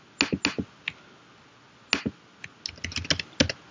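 Computer keyboard and mouse clicks: a few separate sharp clicks in the first half, then a quick run of light keystrokes near the end.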